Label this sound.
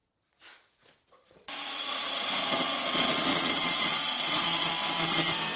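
belt grinder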